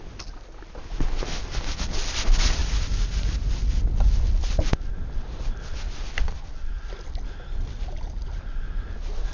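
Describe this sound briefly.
Wind rumbling on the microphone over water splashing as a hooked bass is fought beside a bass boat.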